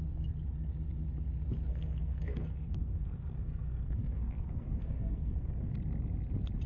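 Fishing boat's engine running steadily as a low hum, with a few light clicks about two and a half seconds in and again near the end.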